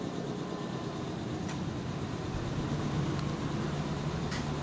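Steady hum of a stopped Nankai 6300 series electric train car, its air conditioning and onboard equipment running, with a faint steady high whine and a few light clicks.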